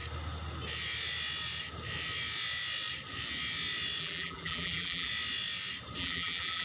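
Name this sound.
grinding wheel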